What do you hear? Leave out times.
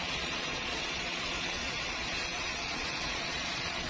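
Vertical band sawmill running, its band blade cutting lengthwise through a large log: a loud, steady hiss with the drone of the mill's drive underneath.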